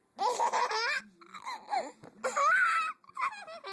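Baby laughing hysterically: three loud bursts of laughter, the loudest and highest-pitched about two and a half seconds in, then shorter, choppier giggles near the end.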